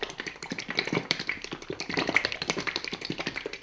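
A plastic squeeze bottle of Novus No. 2 fine scratch remover polish being shaken hard by hand, the liquid sloshing and clacking inside in a rapid, even rhythm.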